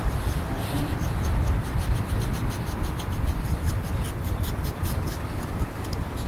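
Grooming tool raking through a German Wirehaired Pointer's wiry coat to work out burrs, in short strokes several times a second. Light wind noise on the microphone runs underneath.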